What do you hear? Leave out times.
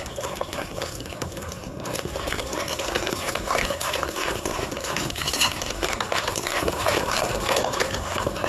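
Stainless steel wire whisk mixing thick batter in a glass bowl.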